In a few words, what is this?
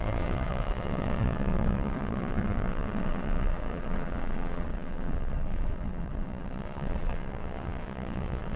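vehicle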